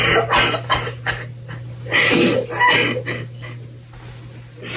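A woman crying: runs of short, breathy sobs and sniffs, one cluster in the first second and a half, another a little after two seconds, and a fresh one starting near the end.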